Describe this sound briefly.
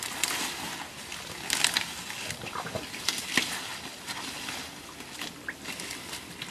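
Hands digging and groping through wet, watery mud: irregular squelches and splashes.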